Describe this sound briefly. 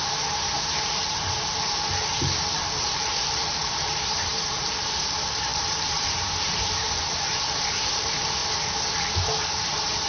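Water running steadily into a bathtub from the tub tap and hand shower, a continuous rush and splash.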